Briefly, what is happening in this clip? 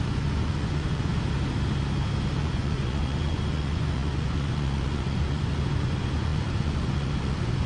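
Helicopter in flight heard from inside the cabin: a steady, unbroken drone with a strong low hum and a faint high whine.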